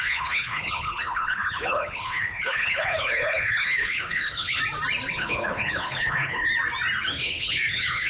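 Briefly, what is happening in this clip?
Several caged white-rumped shamas (murai batu) singing at once: a dense, overlapping chorus of fast, varied whistled phrases and trills with no break.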